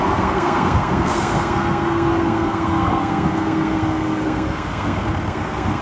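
Light rail train running through a tunnel, heard inside its rear cab: a steady rumble of wheels on rails with a steady hum, and a brief hiss about a second in.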